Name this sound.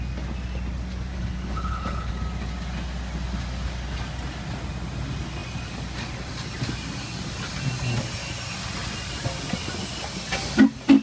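passenger train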